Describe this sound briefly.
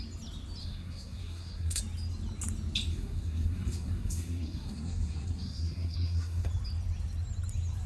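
Nature ambience of a low, steady rush of flowing water with scattered drips and plops, one louder plop late on, and birds chirping briefly now and then.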